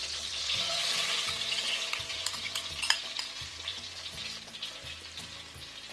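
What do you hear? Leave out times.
Butter sizzling and bubbling in a hot cast iron Dutch oven while it is stirred.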